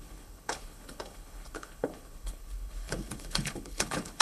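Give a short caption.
Papers and small objects being handled on an office desk.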